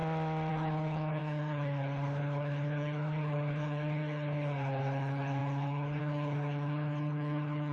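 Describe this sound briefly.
Hyundai two-stroke petrol chainsaw at full throttle cutting through a fallen branch.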